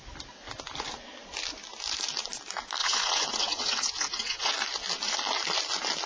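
Crinkling of a trading-card pack wrapper being handled and opened: a dense crackle that starts about one and a half seconds in and runs for several seconds, with two sharper crackles near the end.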